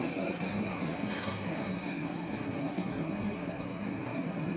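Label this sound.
tram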